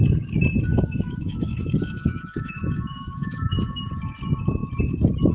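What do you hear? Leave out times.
Tubular metal wind chime ringing, several long bell-like tones struck one after another and overlapping as they fade.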